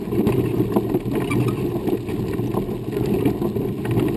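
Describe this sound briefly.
Wheels of a custom running wheelchair rolling over a dirt and gravel trail.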